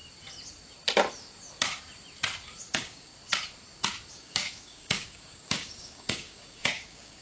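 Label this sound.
hoe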